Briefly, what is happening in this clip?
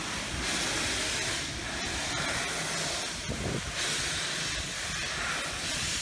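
Steam locomotive Flying Scotsman, an LNER A3 Pacific, pulling out of a station.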